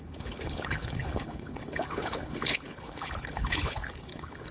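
Shallow seawater sloshing and splashing as a wader moves through it and jabs crab tongs into the water in a missed grab at a blue crab, with one sharp splash a little before the middle; a low wind rumble on the microphone underneath.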